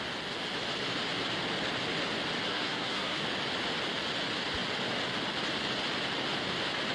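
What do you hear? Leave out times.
A sternwheel paddlewheel churning and splashing river water.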